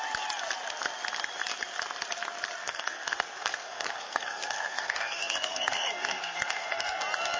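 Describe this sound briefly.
Concert audience applauding and cheering: dense, continuous clapping with voices calling out over it, rising and falling.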